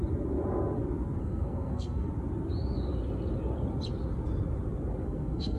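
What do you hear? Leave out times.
Outdoor background noise.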